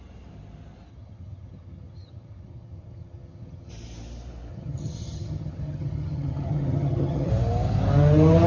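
Ferrari 599's V12 pulling away at low revs with a steady low rumble, then an engine note that rises in pitch and grows loud over the last few seconds as it accelerates.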